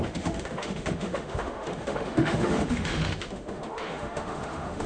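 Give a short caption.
Hens clucking and murmuring low inside a chicken coop, with scraping and knocking throughout.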